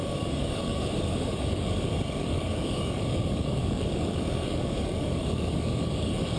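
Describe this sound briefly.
2012 Ducati Monster 1100 EVO's air-cooled L-twin engine running under way, mixed with heavy wind buffeting on the camera's microphone.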